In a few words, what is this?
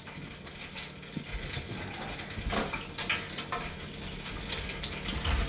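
deep fryer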